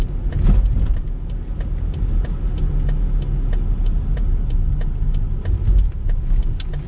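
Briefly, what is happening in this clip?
A car's road and engine rumble heard inside the cabin while driving, low and steady.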